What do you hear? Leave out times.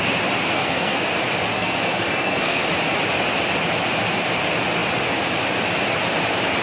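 Heavy rain falling steadily, an even, unbroken hiss of downpour.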